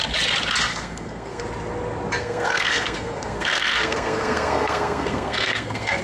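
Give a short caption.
Steel shovels scraping and clanking in soil, gravel and against metal, in irregular bursts of sharp metallic clinks and scrapes, over a steady low engine hum.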